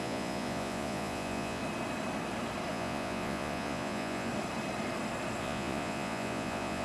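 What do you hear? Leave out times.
A CNC tool and cutter grinder cell running: a steady machine hum and hiss, with several faint high whines held at an even pitch.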